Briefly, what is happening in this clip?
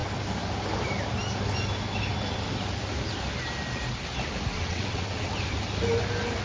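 Outdoor ambience.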